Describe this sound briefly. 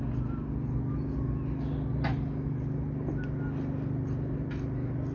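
A motor running steadily with a low, even hum that holds one pitch, with a few faint short chirps above it.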